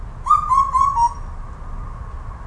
A rather strong, undeterred night bird (Owl?)...very close to a built up area in Chuncheon...broadcasting from the same general area every night for 1 week now (since Friday May 31st)...a nice echo can be heard returning from the surrounding apartment blocks...